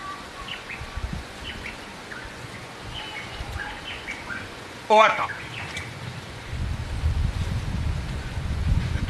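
Small birds chirping faintly in short scattered notes, with a brief call from a voice about five seconds in and a low rumble building near the end.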